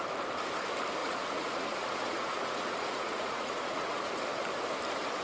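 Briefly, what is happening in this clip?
Shallow river water running steadily over and around rounded boulders, a constant even wash of flowing water with no breaks.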